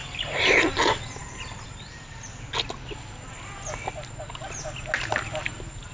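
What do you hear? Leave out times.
Mouth sounds of someone eating ripe marang fruit: a few short sucking, slurping bursts as the soft flesh is pulled off by mouth, with scattered lip smacks and small clicks.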